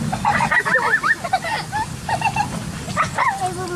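A baby macaque calling in short, high-pitched cries that waver up and down, a quick run of them about half a second in and another burst near the end.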